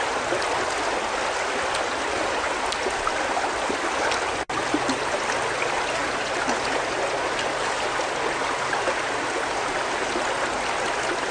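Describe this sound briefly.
Shallow river running over rocks: a steady, even rush of water.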